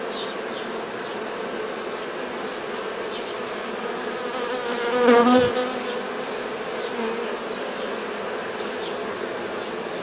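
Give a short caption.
Steady buzzing hum of many honey bees.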